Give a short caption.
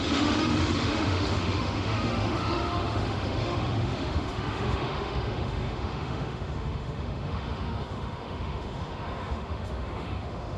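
Airbus A320 jet flying low overhead on approach with its landing gear down.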